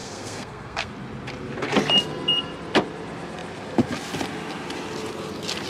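A few sharp clicks and knocks from getting into and settling in a car, with two short high beeps a little after one and a half seconds in.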